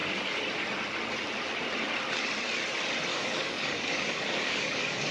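Battery-powered Trackmaster toy train engines running on plastic track: a steady whir of their small electric motors and wheels, with no change in pace.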